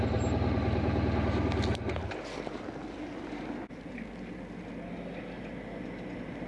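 Honda Crosstourer's V4 engine running at low road speed, then its sound drops off sharply about one and a half seconds in, leaving quieter background noise.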